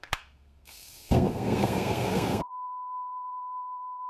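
A lighter clicks twice and an aerosol can starts spraying with a hiss; a moment later the spray catches fire with a much louder rushing noise, used as a makeshift flambé torch. About two and a half seconds in, it cuts off abruptly to a steady high test-tone beep.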